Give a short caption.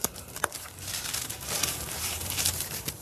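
Bare hands crushing and rubbing gritty charcoal lumps and powder on a floor: continuous gritty crunching and rustling, broken by many sharp crackles as lumps snap apart.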